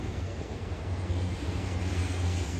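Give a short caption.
Freight train of autorack cars rolling past: a steady rumble of steel wheels on rail.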